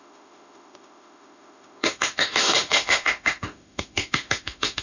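Two quick runs of sharp taps on a nearly empty makeup powder jar, about seven taps a second, with a brief pause between the runs, starting about two seconds in.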